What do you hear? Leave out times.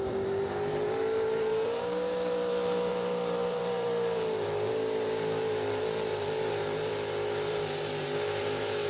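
Pro stock two-wheel-drive mini truck engine at full throttle pulling a weight-transfer sled.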